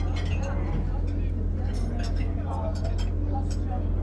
hupperdange, street festival, dishes
Washing and preparing of dishes during a local street festival.
Hupperdange, Straßenfest, Geschirr
Waschen und Vorbereiten von Geschirr während eines regionalen Straßenfestes.
Aufgenommen von Pierre Obertin währen eines Stadtfestes im Juni 2011.
Hupperdange, fête de rue, vaisselle
Lavage et préparation de vaisselle pendant une fête de rue régionale.
Enregistré par Pierre Obertin en mai 2011 au cours d’une fête en ville en juin 2011.
Project - Klangraum Our - topographic field recordings, sound objects and social ambiences